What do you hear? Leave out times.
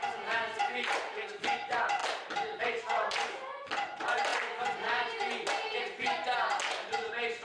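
Repeated hand clapping with a voice singing into a microphone, in a small room.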